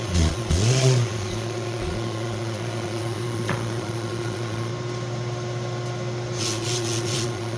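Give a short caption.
Random orbital sander with 150-grit paper running on a wooden panel, hooked to a dust-extractor hose. Its motor pitch dips and recovers several times as it is worked.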